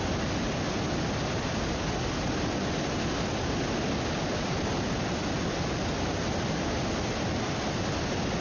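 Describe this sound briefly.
Victoria Falls, the Zambezi River pouring over the falls in heavy flow: a loud, steady rush of falling water that does not change.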